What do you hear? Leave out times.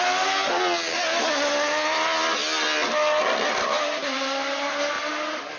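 Open-cockpit sports prototype race car's engine revving hard through a cone slalom, the revs climbing and dropping again and again as the driver brakes, shifts and accelerates between the chicanes.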